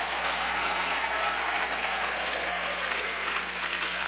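Large audience applauding steadily, with a few voices calling out in the crowd.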